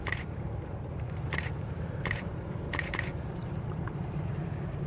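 Steady low rumble of the distant diesel locomotives crossing the bridge, with a camera shutter clicking several times over it, the last two close together.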